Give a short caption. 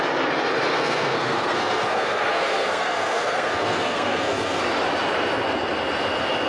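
Boeing 757 freighter's twin jet engines at takeoff thrust as it climbs out just after liftoff: a loud, steady roar with a thin whine above it, easing off slightly as the aircraft pulls away.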